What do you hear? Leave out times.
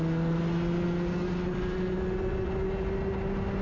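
125cc racing kart engine heard from on board, running at full throttle.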